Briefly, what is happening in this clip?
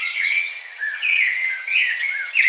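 Small birds chirping and twittering in quick, overlapping short notes, coming in bouts with quieter stretches in between.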